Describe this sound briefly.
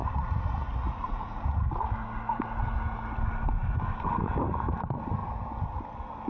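Water sound picked up by a camera filming underwater: irregular low sloshing and rumbling of water moving against the camera, over a steady low hum.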